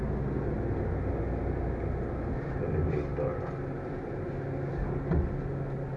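Passenger elevator car travelling down, a steady mechanical hum with a deep rumble that eases off about halfway as the car slows. A single knock about five seconds in.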